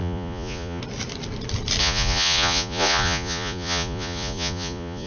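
Foil trading-card pack being torn open and crinkled by hand: a few sharp crackling rustles, loudest about two and a half seconds in and again a moment later.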